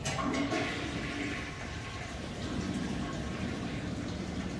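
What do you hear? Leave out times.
Toilet flushing.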